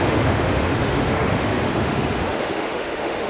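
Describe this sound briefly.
Ocean surf.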